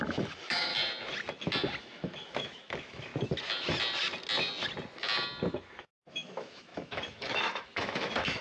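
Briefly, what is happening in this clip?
Shoes stepping and scuffing on a corrugated steel roof, with irregular taps and scrapes on the metal panels.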